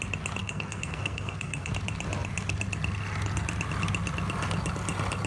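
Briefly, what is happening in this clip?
Small electric model locomotive and its wagons running steadily round a circle of track: a faint motor-and-gear whir with a fast, even clicking.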